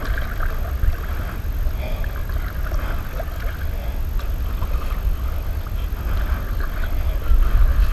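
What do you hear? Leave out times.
Kayak paddling: the paddle blades dipping and splashing, with water lapping and dripping around an inflatable kayak, over a steady low rumble.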